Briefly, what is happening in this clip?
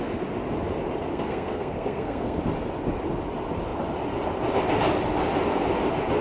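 New York City subway car running through a tunnel, heard from inside the car: a steady, loud rumble of wheels on rail, with scattered clicks as the wheels cross rail joints.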